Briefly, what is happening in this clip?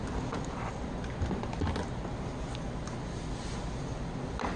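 Handling noise of gear being packed into a foam-lined 3D-printed plastic case: scattered light clicks and soft knocks as parts and cables are set in place.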